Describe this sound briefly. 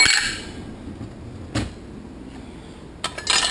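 Steel low-reverse clutch plates of a Toyota A340 automatic transmission clinking against each other and the case as they are set in by hand.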